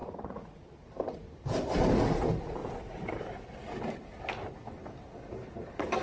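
Snow shovel scraping over paving stones in several short strokes; the loudest and longest comes about one and a half seconds in.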